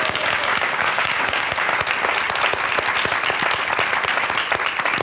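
Studio audience and hosts applauding, many hands clapping steadily at once.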